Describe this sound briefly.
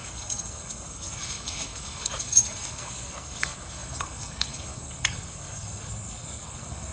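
Puppies scuffling and play-wrestling on grass.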